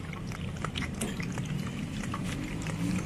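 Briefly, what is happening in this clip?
Belgian Malinois puppy lapping milk from a stainless steel bowl of milk-soaked kibble: a quick, irregular run of wet licking clicks and slurps.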